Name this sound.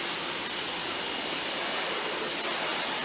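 pressure washer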